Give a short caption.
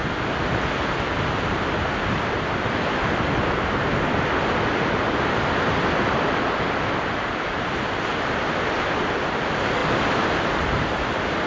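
Small waves breaking on a calm sea at very low tide.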